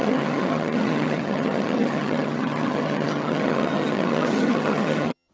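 Steady noise of a subway train running, heard from inside the passenger car. It cuts off suddenly about five seconds in.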